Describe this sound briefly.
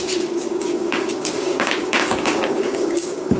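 Shiba Inu and bull mastiff tugging a rope toy: steady low growling, with clicks and rattles from claws on the floor and metal chain collars.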